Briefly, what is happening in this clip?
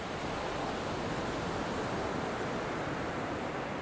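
Ocean surf washing ashore, a steady rush that swells and eases with the waves.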